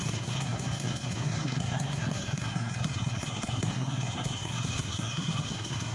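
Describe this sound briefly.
Yamaha RX-King's 135 cc two-stroke single-cylinder engine idling steadily.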